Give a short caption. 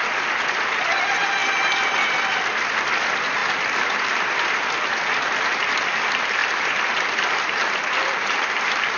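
Large audience applauding steadily, with a few voices calling out now and then through the clapping.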